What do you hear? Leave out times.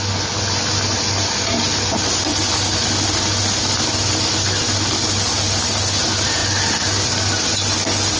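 Badusha (maida dough rounds) deep-frying in oil in a steel pan on a low flame, with a steady sizzle. A metal spoon turning them gives a few light clicks against the pan.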